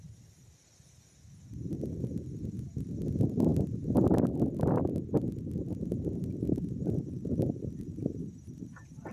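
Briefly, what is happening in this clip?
Outdoor wind buffeting a phone microphone.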